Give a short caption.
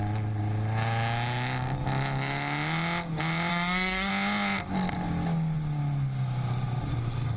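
Exhaust note of a Renault Clio 172 Cup's 2.0-litre four-cylinder, heard at the tailpipe under hard driving. The revs climb and drop off several times over the stretch.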